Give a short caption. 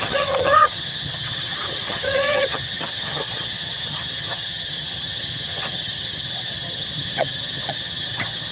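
Steady high-pitched drone of insects.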